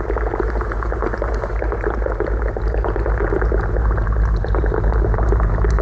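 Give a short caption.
Amplified water sounds from glass bowls, played live through a mixing desk.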